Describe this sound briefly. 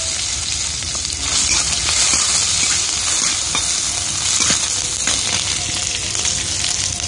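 Sliced onions sizzling in hot oil in a steel kadai, stirred with a long metal spatula that scrapes and taps against the pan.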